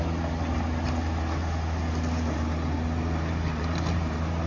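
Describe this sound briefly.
Kubota mini excavator's diesel engine running at a steady speed, with a few light knocks from the machine now and then.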